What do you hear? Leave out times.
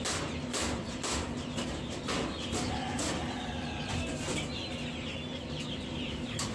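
Many baby quail and other chicks peeping densely in brooder cages over a steady low hum.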